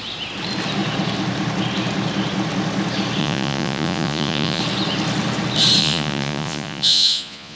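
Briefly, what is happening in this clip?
Outdoor ambience at a slow stream in light rain: running water with bird calls.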